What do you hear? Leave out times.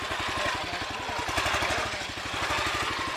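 A small ATV engine running and revving up and down over and over, with short sharp bursts of noise scattered throughout.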